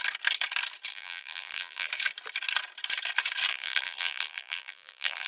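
Irregular clicking, tapping and scraping of a power window regulator and its motor being worked by hand into the bolt slots of a car door's inner sheet-metal frame.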